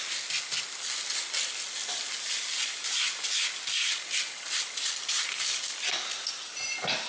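Makeup brush stirring and scraping clay-mask powder and apple cider vinegar around a disposable plate: faint, irregular scratchy swishes. There is a short low thump near the end.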